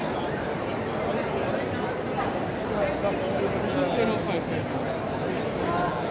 Sound effects > Human sounds and actions
ICC CROWD IN MAIN HALL AT INDABA .... 2025
Recorded inside the main exhibition hall at the 2025 South African Travel Indaba .
crowd, Expo, hall, people